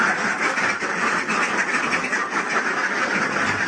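A large flock of Mojosari ducks quacking continuously, many short calls overlapping into a steady chatter.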